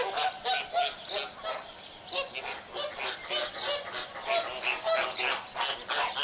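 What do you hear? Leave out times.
A flock of flamingos honking.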